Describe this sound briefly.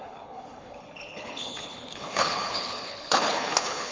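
Badminton rally.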